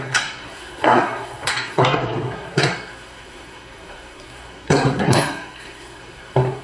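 About seven sharp cracks and knocks, some in quick pairs and some with a short ring, of king crab leg shells being broken open against a plate or table.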